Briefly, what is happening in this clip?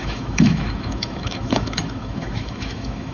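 Cardboard box handled on a workbench.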